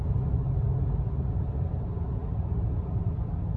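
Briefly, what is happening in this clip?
Steady low rumble of a car cruising at freeway speed, heard from inside the cabin: road and engine noise.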